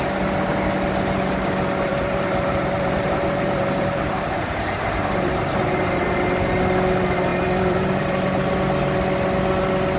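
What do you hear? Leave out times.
The Freightliner M2 106 truck's diesel engine runs steadily at a constant speed, powering the hydraulics of the Altec aerial bucket boom as it moves, with an even hum.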